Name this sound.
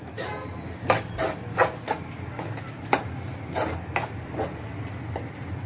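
spoon and pan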